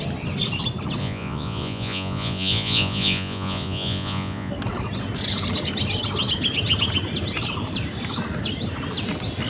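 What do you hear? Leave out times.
Small birds chirping and trilling continuously while house crows feed.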